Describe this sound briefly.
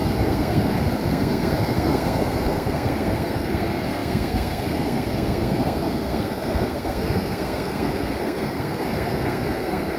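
Ocean surf.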